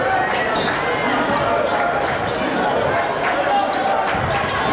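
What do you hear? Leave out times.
A basketball being dribbled on a hardwood gym floor, with the crowd's voices and chatter filling a large, echoing gym.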